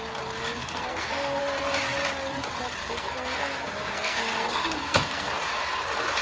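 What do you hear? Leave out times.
Small electric slot cars on a plastic 1:43-scale track, their motors whirring as they lap.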